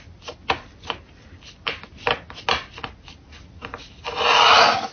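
Fingers pressing a foam texture sponge down onto a sheet of polymer clay: a string of light, soft taps, then a rough rustling scrape of about a second near the end as foam and clay are handled.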